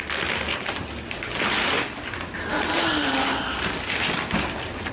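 Cardboard shipping box being opened by hand: packing tape peeling and tearing, and cardboard flaps scraping and rustling, with a sharp snap near the end.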